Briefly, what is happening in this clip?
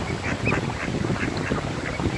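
Waterfowl calling: mallard ducks quacking and mute swans calling, with a few brief sharper calls, over a steady low background noise.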